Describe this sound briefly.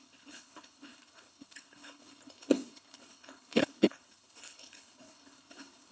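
A person eating barbecued meat and bread: soft chewing and biting with small mouth clicks and smacks, scattered unevenly.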